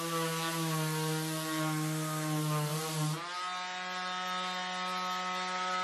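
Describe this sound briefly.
Cordless DeWalt random orbit sander sanding a pine board.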